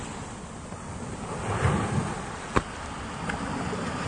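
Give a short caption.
Small Mediterranean waves breaking and washing in over a shallow sand-and-pebble shore.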